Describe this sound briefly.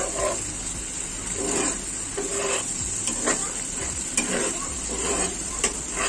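Onion-and-spice masala sizzling in oil in a non-stick frying pan while a spatula stirs and scrapes it in repeated, irregular strokes: the masala being fried down (kosha) until the oil separates.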